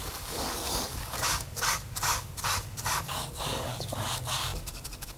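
A dye-soaked cloth rag rubbed over leather in a run of short wiping strokes, about three a second, coming quicker near the end.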